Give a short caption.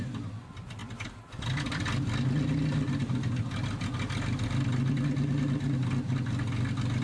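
1990 Chevrolet Celebrity's engine running, first time after years sitting.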